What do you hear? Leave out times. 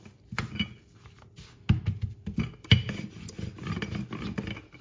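Wooden rolling pin rolled back and forth over paratha dough on a silicone pastry mat.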